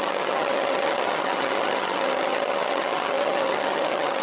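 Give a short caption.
Arc welding on a steel gate frame.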